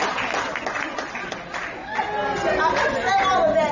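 Audience laughing and chattering after a joke; about halfway through, voices talking take over from the laughter.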